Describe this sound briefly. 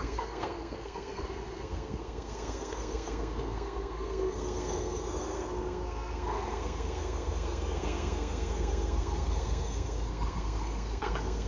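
Hydraulic excavators at work, among them a CAT 320CL long-reach excavator.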